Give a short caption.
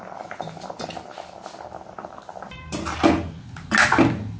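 Steel spoon clinking and scraping against a nonstick kadai while a thick coconut-paste curry of raw banana (erissery) simmers with a soft, steady bubbling.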